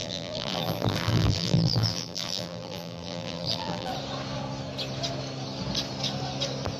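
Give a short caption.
Small birds chirping repeatedly.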